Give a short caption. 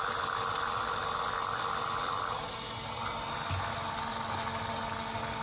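A miniature makeup-brush washing machine running with a rinse load of water.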